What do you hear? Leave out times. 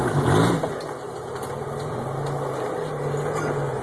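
Rock crawler buggy's engine revving hard in short bursts as it backs up a rock ledge at full throttle.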